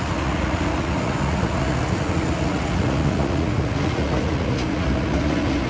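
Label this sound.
freight train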